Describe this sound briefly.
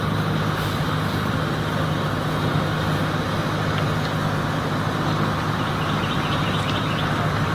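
A steady, unchanging mechanical drone with a low hum in it.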